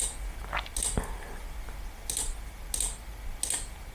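Five faint, separate computer mouse clicks, about a second apart, as collapse arrows in a design program's layers panel are clicked one after another.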